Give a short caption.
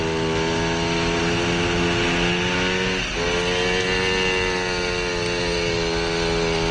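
Speedway motorcycle engine running hard through laps of a dirt track, with a steady rushing noise underneath.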